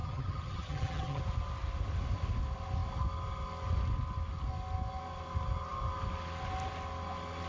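Small outboard motor running steadily, a held whine of several steady tones, with wind buffeting the microphone in a low rumble.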